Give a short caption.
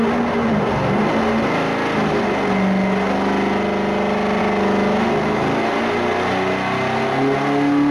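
Carbureted 427-cubic-inch LS V8 race engine (Dart LSX block) running on an engine dyno through a full-throttle pull.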